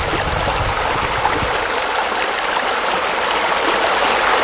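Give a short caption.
Steady rush of flowing water.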